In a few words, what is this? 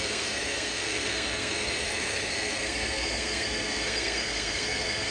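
electric motor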